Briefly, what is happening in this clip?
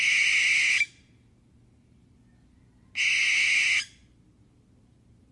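Barn owl screeching.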